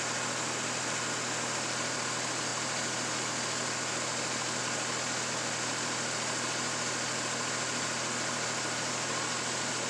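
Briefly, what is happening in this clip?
Steady machine drone with a constant hiss, unchanging throughout.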